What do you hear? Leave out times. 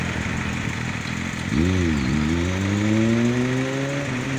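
Road traffic.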